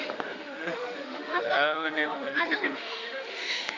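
Several people's voices chattering, with high-pitched bird calls mixed in near the end.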